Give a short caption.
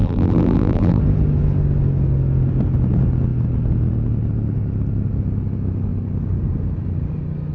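KTM 890 Duke R's parallel-twin engine pulling hard through the gears.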